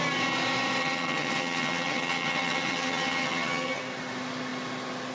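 Frac truck's engine idling steadily, a hum with several steady whining tones that dip slightly and get a little quieter about three and a half seconds in.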